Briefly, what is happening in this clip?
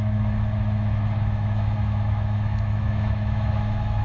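SYM Citycom 300i scooter's single-cylinder engine running at steady cruising revs, its pitch shifting slightly a couple of times, under steady wind and road noise.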